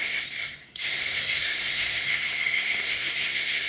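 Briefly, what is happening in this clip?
Small battery-powered electric motor and plastic gears of a remote-control ladybug toy whirring steadily with a hissing, ratcheting sound, cutting out briefly several times as it is steered.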